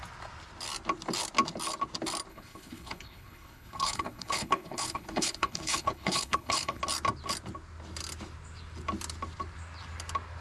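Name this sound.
ratchet wrench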